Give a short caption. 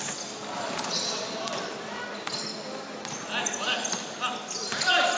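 Basketball being dribbled and bounced on a hardwood court, with players' voices calling out, echoing in a large sports hall.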